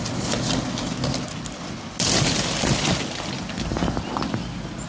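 Lemon-tree leaves and twigs rustling and crackling as a misshapen lemon is pulled off the branch. There is a sudden loud snap a little over one and a half seconds in, a second click about half a second later, then rustling that dies away.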